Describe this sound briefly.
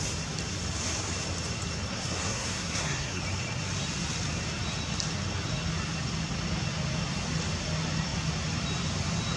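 Steady outdoor background noise: a low rumble with an even hiss over it and faint high steady tones, unchanging throughout.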